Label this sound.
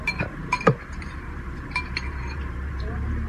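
spoon clinks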